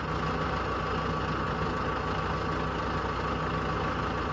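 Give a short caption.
L&T Case backhoe loader's diesel engine running steadily under working load while the rear bucket digs wet mud.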